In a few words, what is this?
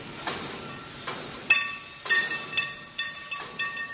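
steel pipes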